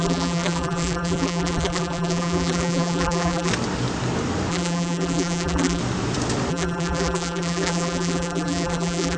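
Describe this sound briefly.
Steady city traffic noise, with scattered faint clicks throughout.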